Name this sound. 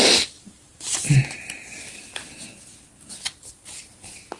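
sneeze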